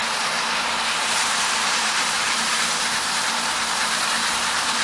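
New Holland 8080 combine harvester running as it cuts and threshes wheat: a steady mechanical drone of engine and threshing machinery with a constant low hum underneath.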